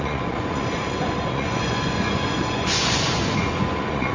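A train rolling past with a steady heavy rumble, brief high squeals from the wheels, and a short burst of hiss about two and a half seconds in.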